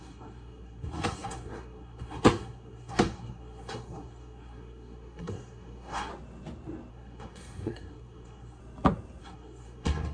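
Irregular light knocks and clatters of things being handled and set down in a home kitchen, about a dozen in all. The loudest comes about two seconds in.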